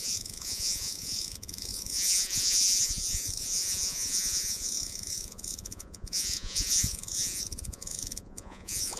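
Fishing reel being cranked to bring in a hooked trout, a steady whirring, ratchety gear noise, with wind rumbling on the microphone.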